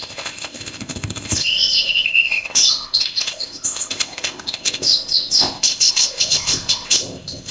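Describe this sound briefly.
Kolibri ninja sunbird singing: rapid high chirps and twittering trills.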